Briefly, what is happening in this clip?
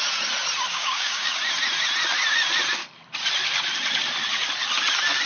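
Hot Wheels Terrain Twister RC toy's electric drive motors and gearboxes whining as its screw-shaped auger wheels churn through shallow water.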